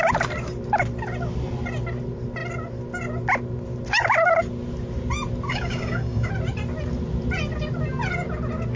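Animal calls: many short chirping calls with a louder call about four seconds in, over a steady low hum.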